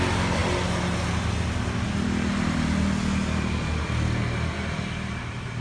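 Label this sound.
engine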